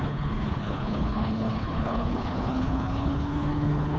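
2018 Kawasaki ZX-6R's inline-four sportbike engine pulling hard out of a corner, its note rising steadily in pitch from about a second in, over a heavy rush of wind noise at speed.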